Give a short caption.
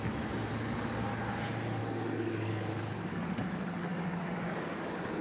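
Canadian Pacific diesel freight locomotive's engine droning steadily as it approaches.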